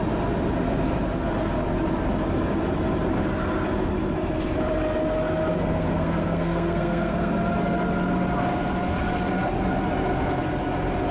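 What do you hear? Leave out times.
Scania OmniCity 12 m single-deck bus (Scania DC9 engine) under way, heard from inside the saloon: a low drivetrain rumble with a whine that rises and falls in pitch with road speed, coming from the bus's broken differential.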